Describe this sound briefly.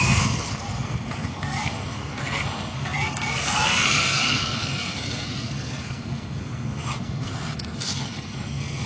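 Brushless RC buggy motor whining, its pitch climbing and falling again and again as the car speeds up and slows down, over a steady low rumble.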